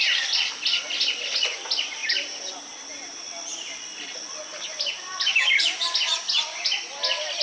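Baya weavers chattering: rapid runs of short, high, falling chirps that thin out in the middle and pick up again densely near the end.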